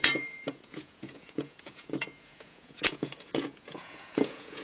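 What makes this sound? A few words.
pot stand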